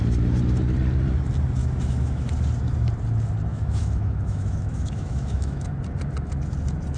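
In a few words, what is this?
vehicle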